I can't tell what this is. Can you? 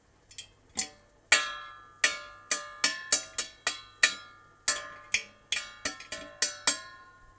Sound effects > Objects / House appliances
Pan Percussion
Sound created hitting metal sieve pan with spoon
Abstract, Percussion, Kitchen